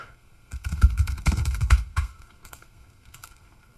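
Typing on a computer keyboard: a quick run of keystrokes about a second in, then a few fainter clicks.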